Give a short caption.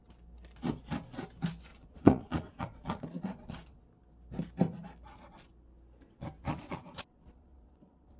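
Food-prep sounds with a cleaver: chopping garlic chives on a wooden cutting board.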